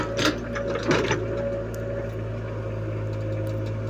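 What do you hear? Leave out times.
Diesel engine of a compact tracked excavator running steadily as it digs and loads soil, with a few sharp knocks from the bucket working.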